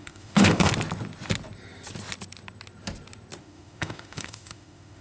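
Knocks and rattling of a broken plastic TV remote being handled. The loudest clatter comes about half a second in, followed by lighter scattered clicks that stop shortly before the end.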